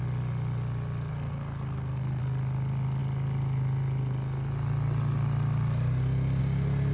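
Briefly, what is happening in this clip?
All-terrain vehicle engine running steadily while being ridden.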